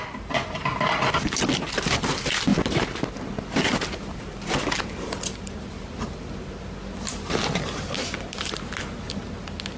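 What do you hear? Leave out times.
A cardboard grocery delivery box being unpacked by hand: plastic and foil food packages crinkling and rustling in irregular bursts, with handling knocks.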